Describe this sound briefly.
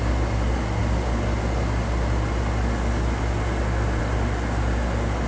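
Steady low hum under an even hiss of background noise, unchanging throughout.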